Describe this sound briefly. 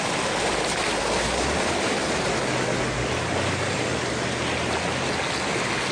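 Rushing, splashing water as a Subaru Outback fords a shallow, muddy river: a steady even hiss of flowing water with a faint low hum underneath.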